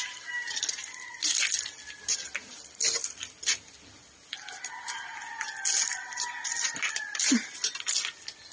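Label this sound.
rooster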